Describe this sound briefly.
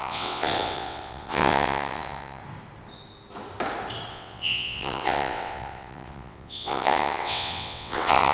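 Squash rally.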